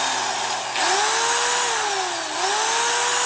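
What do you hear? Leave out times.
Porter-Cable 2610 7-amp corded drill running free with no load, its speed set by the variable trigger.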